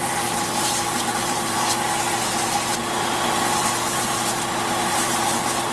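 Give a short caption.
Bench belt sander running steadily with a constant motor hum, while a small stick is held against the moving abrasive belt to sand off its bark, adding a rough grinding rasp.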